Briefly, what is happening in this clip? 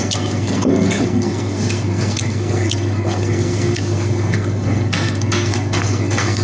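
Metal fork clinking and scraping against a metal serving platter while picking up pieces of fried octopus.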